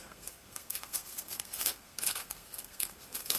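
A small folded slip of paper being unfolded by hand: a quick, irregular run of crinkles and crackles.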